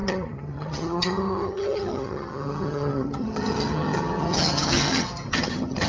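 Cattle bawling, many overlapping moos from cows and calves. A short noisy clatter comes about four and a half seconds in.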